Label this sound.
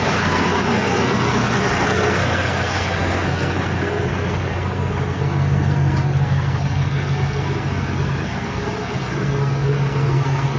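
engine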